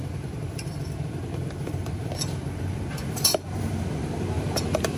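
A few sharp clinks of kitchenware (stainless steel cups, spoons and a plastic container) being handled over a steady low rumble. The loudest clink comes about three and a half seconds in.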